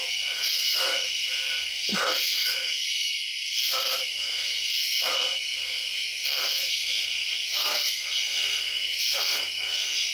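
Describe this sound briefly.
Night insect chorus.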